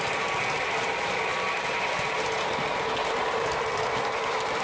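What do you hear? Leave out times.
O-scale model steam locomotive running close by on its track: a steady whine from its motor and gears over a fast rattle of small clicks from the wheels and running gear.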